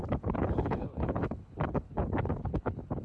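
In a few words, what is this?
wind noise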